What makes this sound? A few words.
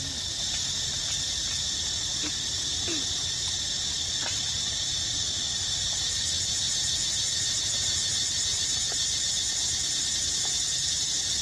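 insects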